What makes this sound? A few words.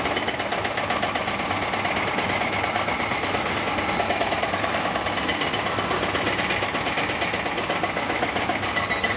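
hammering machine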